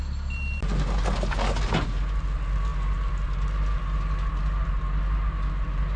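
Dump truck's reversing alarm beeping twice, then after a sudden change a second of rough scraping and rattling, followed by the truck's engine running steadily.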